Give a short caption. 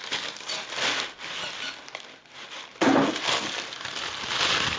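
Crumpled packing paper rustling and crinkling as it is handled in and pulled out of a cardboard shipping box.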